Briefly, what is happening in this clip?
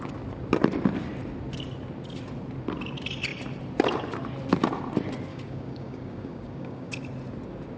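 A serve and a baseline rally on a hard tennis court.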